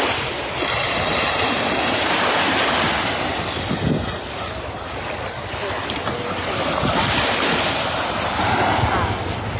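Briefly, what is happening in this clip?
Small Gulf of Mexico waves washing up a sandy shore.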